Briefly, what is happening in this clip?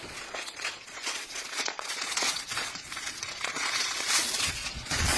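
Red plush crinkle toy being chewed, shaken and dragged by a puppy: irregular crinkling and rustling of the crackly material inside.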